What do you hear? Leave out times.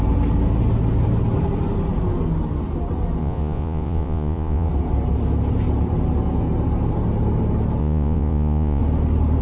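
Route bus engine heard from inside the passenger cabin, running under way with road rumble.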